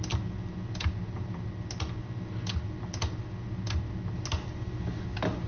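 Computer mouse and keyboard clicks, about a dozen sharp single clicks at uneven intervals, over a low steady hum.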